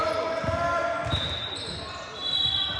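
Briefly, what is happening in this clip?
Basketball game on a hardwood gym court: the ball bouncing, players and spectators calling out, and a few short high squeaks, all echoing in the large hall.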